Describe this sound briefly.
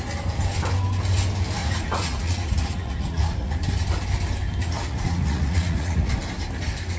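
Metal shopping cart rattling and clattering as it is pushed over a rough concrete street, over a steady low hum.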